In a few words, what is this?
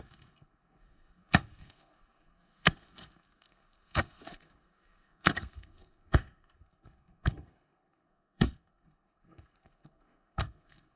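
pickaxe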